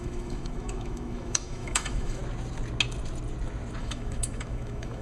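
Metal dog-leash style snap hooks on luggage straps clicking and clinking as they are handled and clipped on, with a handful of sharper clicks among lighter ticks.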